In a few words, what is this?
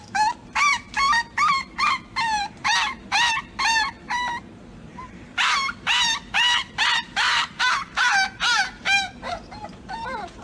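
dog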